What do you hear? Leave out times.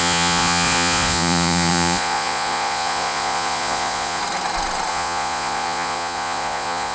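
GTD-350 helicopter turboshaft engine being cranked by its electric starter.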